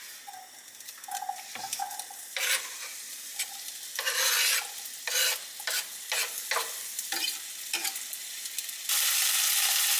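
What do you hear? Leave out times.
Diced potatoes frying in oil in a nonstick frying pan, stirred with a wooden spoon.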